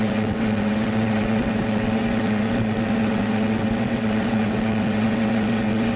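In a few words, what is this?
motorboat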